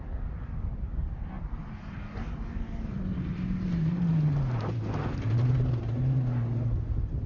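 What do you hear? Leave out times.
Opel Kadett C Coupe rally car's engine revving hard through the gears on a gravel stage, the pitch climbing and dropping again and again as it gets louder.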